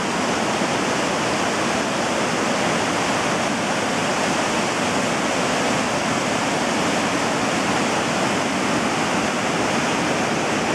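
Pemigewasset River rushing in whitewater cascades over rock ledges: a steady, loud wash of falling water that never lets up.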